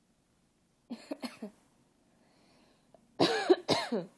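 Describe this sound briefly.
A person coughing.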